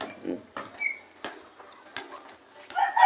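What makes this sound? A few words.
rooster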